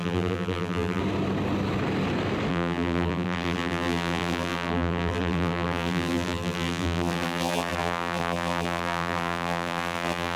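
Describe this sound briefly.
Propeller aircraft's engine droning steadily in the cabin with the jump door open.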